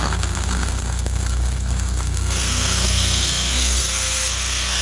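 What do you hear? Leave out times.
Angle grinder running on steel.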